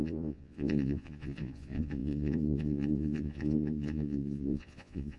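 Mountain bike rolling fast down a rocky dirt singletrack. The knobby tyres rumble over dirt and loose stones, and the chain and frame rattle with many sharp clicks and knocks. The rumble drops away briefly just before half a second in and again near the end.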